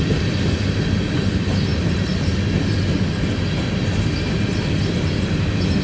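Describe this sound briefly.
Empty coal hopper cars of a freight train rolling past, a steady rumble of wheels on rail.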